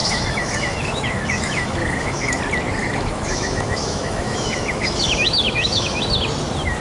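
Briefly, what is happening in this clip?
Outdoor ambience of many birds chirping, with quick repeated high chirps throughout.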